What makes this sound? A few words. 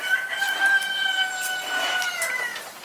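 rooster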